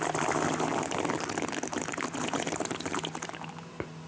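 A sip of Glenmorangie Dornoch single malt being swished around the mouth: a faint wet, crackly slurping that starts just after the sip and dies away after about three and a half seconds.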